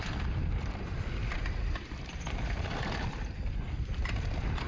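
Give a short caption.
Mountain bike descending a trail at speed: heavy wind noise on the microphone over constant rattling and frequent knocks from the bike on rough ground.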